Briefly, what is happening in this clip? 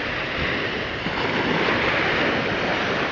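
Small waves washing in over sand at the water's edge.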